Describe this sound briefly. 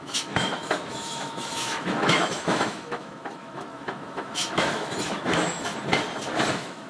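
Hammer blows on hot iron being forged from a block into a bar, coming in bursts of rapid strikes with short pauses between.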